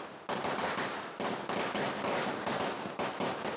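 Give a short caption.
A long string of firecrackers going off on pavement: a rapid, continuous volley of sharp bangs and crackles.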